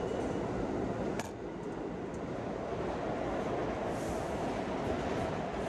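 New York City subway train (1 line) running at the platform, a steady loud rumble of the cars on the track. A single sharp click sounds about a second in.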